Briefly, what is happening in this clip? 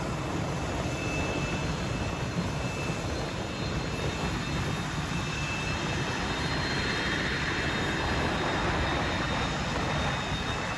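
Jet aircraft engines running while the aircraft taxis: a steady high whine over a loud rushing noise.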